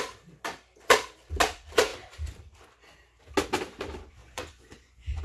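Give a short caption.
Nerf foam-dart blasters firing in a rapid, irregular run of about a dozen sharp clacks, with a few low thumps in between.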